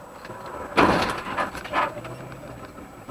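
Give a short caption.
Rear-end car collision heard from inside the striking car: steady road noise.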